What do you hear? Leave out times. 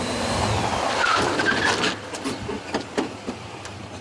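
A Jeep SUV rolls up and stops.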